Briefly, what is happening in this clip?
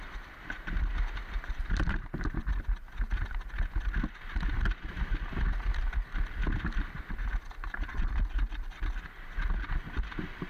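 Mountain bike ridden fast down a dirt downhill trail, heard from the rider's action camera.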